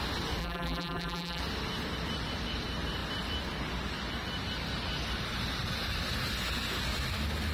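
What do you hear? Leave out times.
Street ambience on a wet city road: a steady hiss of car tyres on rain-soaked asphalt as traffic passes.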